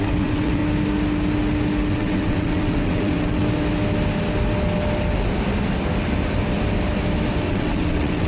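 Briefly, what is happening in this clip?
Industrial textile-finishing machinery running steadily.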